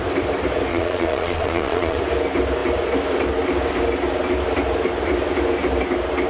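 Rotating coating-pan drum of an elaichi dana (sugar-coated cardamom candy) machine running steadily: a motor hum under the rattle of the sugar-coated granules tumbling in the spinning drum.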